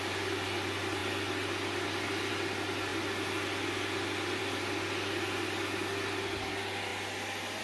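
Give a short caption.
Bobrick Eclipse B-748 hand dryer's blower running, a steady hum over a rush of air.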